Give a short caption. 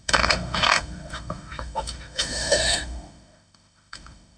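A few short clinks and knocks as a glass bottle and a drinking glass are handled and set down on a table after pouring a dark soft drink.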